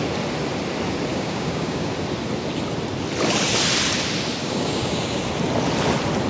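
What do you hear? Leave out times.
Atlantic surf breaking on the beach: a steady wash of waves.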